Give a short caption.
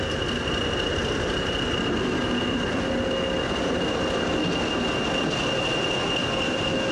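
BR Class 20 diesel-electric locomotive approaching and running slowly past.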